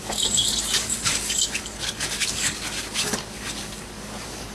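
A plastic lattice toy ball jingles for about a second and a half as it is set down and rolls, with scratchy rustling on a cloth backdrop. Quieter scattered rustles follow as a young Pembroke Welsh Corgi puppy shuffles about on the fabric.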